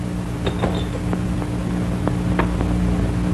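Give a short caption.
A low steady hum that slowly grows louder, with a few faint, scattered clicks.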